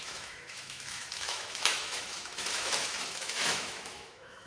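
Clear plastic packaging crinkling as it is handled and opened, in a run of crinkles that fades out near the end.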